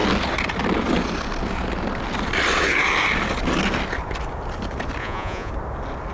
Ice skating from distance. Zoom H4n, AT835ST microphone.